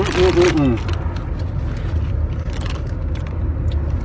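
A man makes a short, falling vocal sound in the first second, then chews a taco with faint crunches over the steady low rumble of a car cabin.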